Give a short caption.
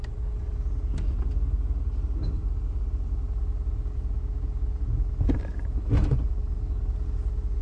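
Pickup truck engine running as the truck drives slowly.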